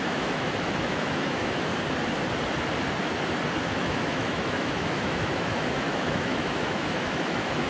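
River flowing: a steady rushing of water.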